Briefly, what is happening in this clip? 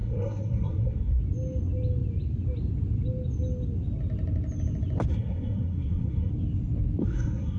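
Outdoor ambience: a steady low rumble of wind.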